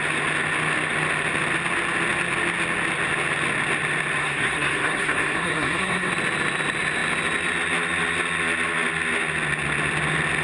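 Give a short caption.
Quadcopter's electric motors and propellers buzzing steadily, heard close up from the camera on board.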